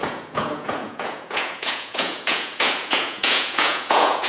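Open hands slapping and patting down the arm and body in a steady rhythm, about three to four slaps a second: qigong tapping self-massage.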